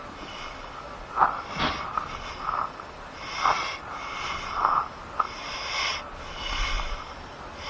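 A congested man's nasal breathing and sniffing close to the microphone, about one breath a second, his nose stuffed up for want of a decongestant.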